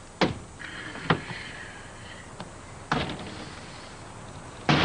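A hammer knocking at a nail, about half a dozen sharp blows at uneven spacing. Near the end comes a man's loud cry of pain, rising then falling, after the hammer misses the nail and hits his hand.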